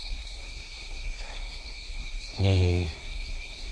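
Crickets chirping steadily in the night background, a continuous high pulsing trill. About two and a half seconds in, a man's voice makes one short, low, held sound of about half a second, louder than the crickets.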